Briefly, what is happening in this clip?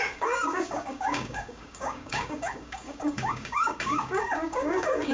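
A litter of 13-day-old golden retriever puppies whimpering and squealing, many short high squeaks overlapping one another.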